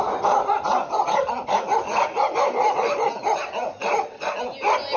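Several kennelled shelter dogs barking continuously, many barks overlapping one another.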